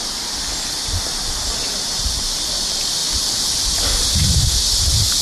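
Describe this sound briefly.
A steady, high chorus of cicadas buzzing in the roadside and park trees.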